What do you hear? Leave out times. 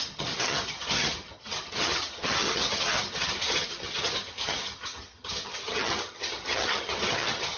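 Plastic packaging wrap being torn and crinkled off a large package: an irregular crackling rustle.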